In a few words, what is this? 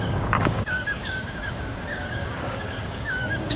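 animal chirping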